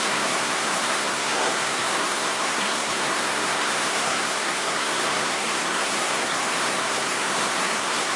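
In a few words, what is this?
waterfall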